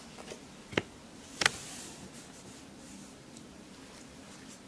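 Tarot cards being handled: faint ticks, then two sharp clicks about a second in, the second louder, as a card is drawn from the deck and laid face up on a cloth-covered table.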